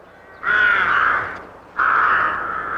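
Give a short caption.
Rook cawing repeatedly.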